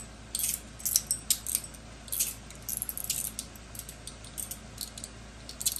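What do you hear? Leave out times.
Small metallic clicks and rattles from a stacked two-in-one metal fidget spinner being turned and wobbled between the fingers, its loose halves knocking.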